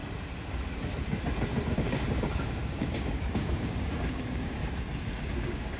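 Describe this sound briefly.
Loud rumble of a freight train of container wagons rolling past close by, its wheels clicking over the rail joints now and then.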